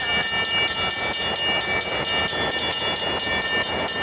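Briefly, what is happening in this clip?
Railroad crossing bell ringing continuously in rapid, even strokes, with the flashing lights, as the gated crossing warns of an approaching train.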